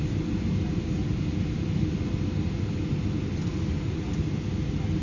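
Steady low rumble of engine and airflow noise inside the cabin of a Boeing 777-300ER on final approach, its GE90 turbofans at low approach power.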